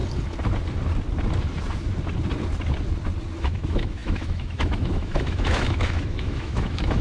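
Mountain bike riding over a dirt trail, heard through a handlebar-mounted camera: steady wind rumble on the microphone with frequent clicks and knocks as the bike rattles over rough ground, and a short hiss about five and a half seconds in.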